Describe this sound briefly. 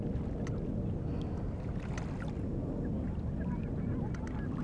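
Small lake waves lapping and splashing right at the water-level microphone: a steady low rumble of water with scattered little splashes and clicks.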